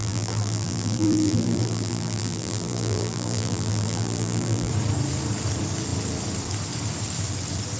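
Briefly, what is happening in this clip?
Steady sizzling of pancake batter and sliced sausage cooking on a hot electric griddle, with a low hum underneath.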